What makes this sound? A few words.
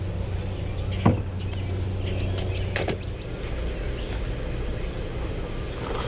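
table knocks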